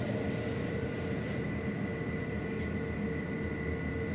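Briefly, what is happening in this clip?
Rhaetian Railway Bernina line train heard from inside a passenger car while running: a steady rumble of wheels on rail with constant high whines laid over it.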